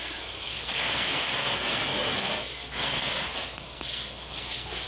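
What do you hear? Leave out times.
Fire hose spraying water onto a burning building.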